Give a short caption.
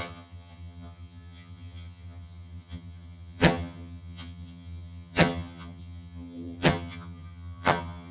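Large kitchen knife chopping raw pork ribs on a wooden chopping board.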